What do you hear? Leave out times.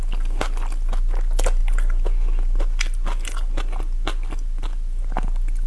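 Close-miked chewing of raw shrimp.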